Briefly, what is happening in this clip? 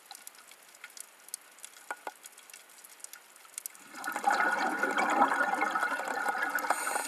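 Scuba diver breathing through a regulator, heard underwater.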